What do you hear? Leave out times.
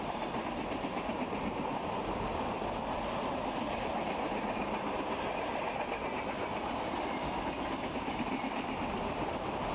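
Freight train cars rolling past at speed, with steady, unbroken wheel-and-rail noise.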